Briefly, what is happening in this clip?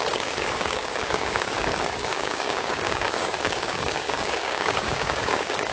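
Heavy rain falling steadily.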